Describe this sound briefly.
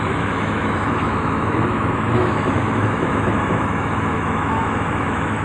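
Truck crane's diesel engine running.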